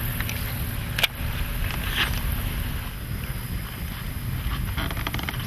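Steady low rumble of wind and water on an open fishing boat, with a single sharp click just over half a second in.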